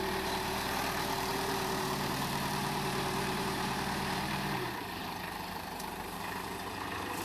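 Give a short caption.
Case 770 backhoe loader's diesel engine running under load while it loads soil, revving up and down with the work.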